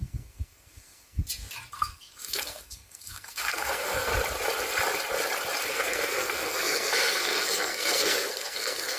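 Water poured from a tall metal pitcher into a metal basin of tomatoes: a steady splashing stream that starts about three and a half seconds in and stops near the end. A few light knocks come before it as the pitcher is handled.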